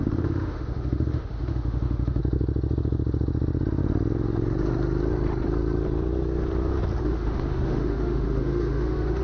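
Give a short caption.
Honda NC700's parallel-twin engine running at a low, fairly even speed as the motorcycle rides a rough gravel track, its pitch drifting gently up and down. Loose stones crunch and clatter under the tyres throughout.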